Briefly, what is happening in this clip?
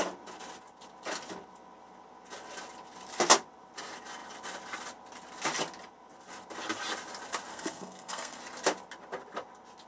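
Goods being handled and set down on a shop counter: an irregular clatter of knocks, clicks and rustling from containers and packages.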